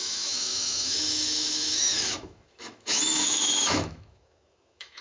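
Cordless drill-driver driving a hinge screw into wood: one steady run of the motor whine, its pitch creeping up, stopping about two and a half seconds in, then a shorter, louder burst. During this screwing the driver bit breaks off in the screw head.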